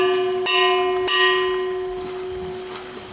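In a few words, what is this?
hand gong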